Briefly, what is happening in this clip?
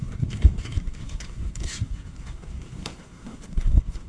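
Wire whisk stirring yogurt in a metal pot set in a hot water bath: soft swishing with irregular light knocks against the pot, as the yogurt heats and starts to thicken.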